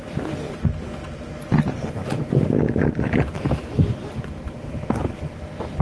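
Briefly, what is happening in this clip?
A dog right against the microphone, its fur rubbing and its body bumping the camera, giving irregular soft knocks and thumps with scuffling in between.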